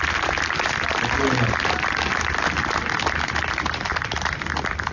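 Crowd applauding, a dense patter of many hands clapping that thins and fades toward the end, with a brief voice rising out of it about one and a half seconds in.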